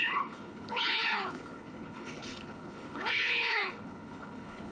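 Domestic cat meowing three times: a short meow near the start, a longer one about half a second in, and a long, loud one about three seconds in, each rising then falling in pitch.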